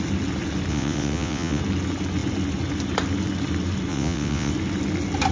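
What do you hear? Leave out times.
Beef stew bubbling at a boil in a pan over a steady low rumble, with a spatula clicking and scraping against the pan as the meat is stirred.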